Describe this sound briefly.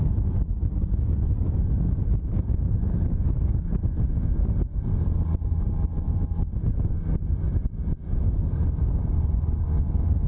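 Heavy wind rush on the microphone of a motorcycle at riding speed, over the steady running note of an Aprilia RS 125's two-stroke single-cylinder engine. The level dips briefly a few times.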